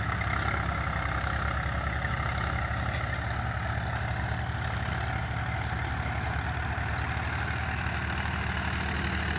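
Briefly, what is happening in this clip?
Tractor diesel engines running steadily under load, pulling cultivators through dry soil.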